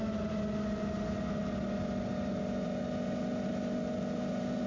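FPV quadcopter's brushless motors and propellers humming at a steady throttle, heard through the onboard camera, the pitch sagging slightly lower.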